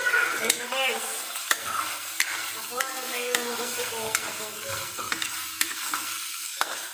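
Metal spatula stirring chicken pieces in a metal wok, with scrapes and knocks of the spatula against the pan over a steady sizzle as the coconut-milk adobo sauce cooks down.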